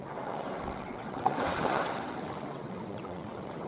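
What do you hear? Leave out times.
Lake water sloshing and splashing as Sri Lankan elephants wrestle and surface in it.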